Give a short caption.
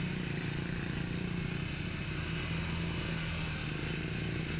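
ATV engine running as the quad rides along a dirt trail, its pitch rising and falling with the throttle.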